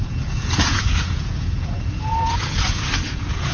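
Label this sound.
animal call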